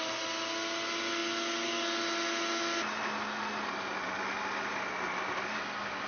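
HighOne countertop blender motor running at full speed, puréeing chunks of raw vegetables with a little water. About two and a half seconds in its steady whine drops to a lower tone as the chunks break down into a smooth purée.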